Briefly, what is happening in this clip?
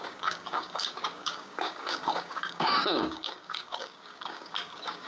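Close-up chewing of beef tripe and rice: wet, sticky mouth clicks and smacking going on all through.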